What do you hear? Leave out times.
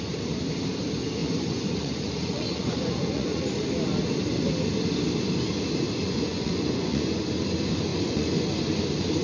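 Passenger train coaches rolling past on the rails as the train departs: a steady rumble and clatter of wheels on track. It grows a little louder.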